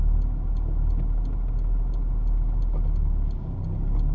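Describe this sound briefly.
Toyota 2GR-FE 3.5-litre V6 in a mid-engine MR2, heard from inside the cabin.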